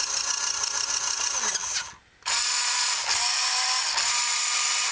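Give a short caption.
Small electric motor and gear drive of a toy RC truck whining as its wheels spin freely with the truck upside down.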